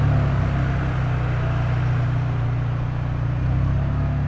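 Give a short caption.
McLaren 720S twin-turbo V8 running at low revs while the car creeps along in traffic. The low engine note is steady.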